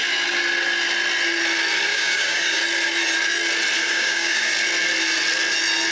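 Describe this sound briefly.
Milwaukee M12 Fuel brushless cordless circular saw ripping a quarter-inch plywood sheet, its blade set to barely cut through.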